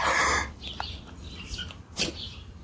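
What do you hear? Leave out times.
Small birds chirping repeatedly in the background, with three short breathy hisses.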